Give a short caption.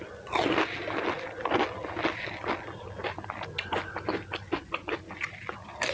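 Pani puri being eaten close to the microphone: crisp hollow puri shells crunching under bites, with chewing and small crackles in between.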